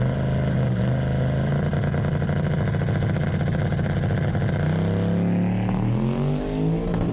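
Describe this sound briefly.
A truck's engine running loud and close.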